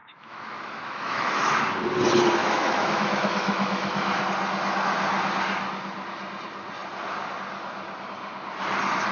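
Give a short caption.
Multi-lane highway traffic heard from an overpass above it.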